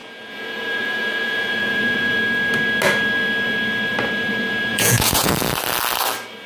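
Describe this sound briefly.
Aluminum MIG welding with a Magnum 100SG spool gun.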